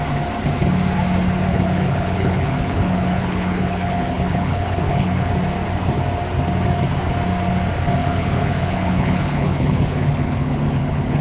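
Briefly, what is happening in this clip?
Abra water taxi's inboard diesel engine running steadily under way, a low drone with a thin steady whine above it, over a hiss of water and wind.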